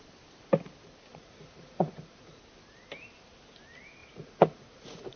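A few soft, sharp knocks of wooden hive frames being shifted and straightened in a honey super, four in all and a second or so apart. Two short rising chirps sound faintly in the middle.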